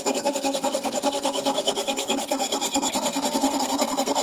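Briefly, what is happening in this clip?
Steel knife edge being stroked back and forth over an oil whetstone clamped in a guided sharpening system, a continuous scraping of steel on stone.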